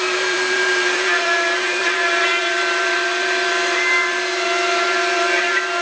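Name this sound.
CNC router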